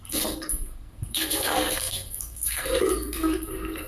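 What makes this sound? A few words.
water pouring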